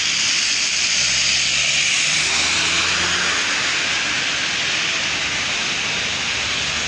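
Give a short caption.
A steady, loud hiss, mostly high-pitched, of wind and wet snowfall on the phone's microphone outdoors.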